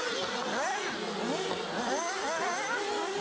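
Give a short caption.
Several 1/8-scale nitro RC rally-cross cars racing, their small two-stroke glow engines whining and revving up and down over one another without pause.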